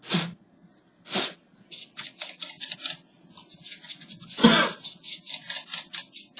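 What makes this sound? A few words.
brush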